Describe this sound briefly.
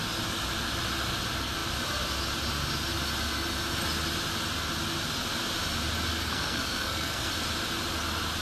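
Steady industrial machinery drone filling a large metal fabrication hall, an even rushing noise with a low hum.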